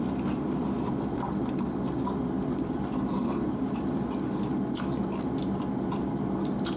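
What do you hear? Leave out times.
Chewing and biting of a mouthful of rice and grilled flounder, with scattered light clicks of chopsticks picking at the fish and touching plate and bowl, over a steady low background hum.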